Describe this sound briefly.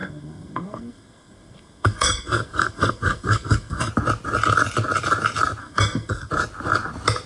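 Metal spoon stirring a crumbly brown-sugar cookie mixture in a ceramic bowl.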